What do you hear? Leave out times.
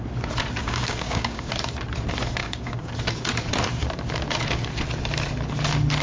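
Thin folded paper instruction manual being handled and refolded, rustling and crinkling with many irregular sharp crackles.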